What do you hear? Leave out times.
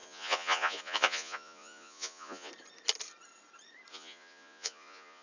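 Small metal cabinet screws clinking and rattling in a plastic hardware bag as it is handled and tipped out, with crinkling plastic and sharp clicks.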